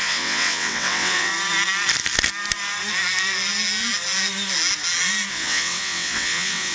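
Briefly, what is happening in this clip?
Vintage motocross motorcycle engine racing on a dirt track, heard from the rider's own helmet, its pitch climbing and dropping over and over as the throttle is opened and closed and the gears change, with other bikes nearby.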